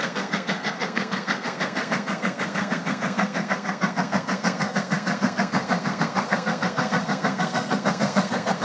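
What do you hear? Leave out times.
Steam locomotive hauling a passenger train, its exhaust beating regularly as it works towards and past the listener.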